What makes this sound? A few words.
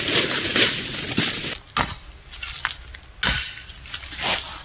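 chopping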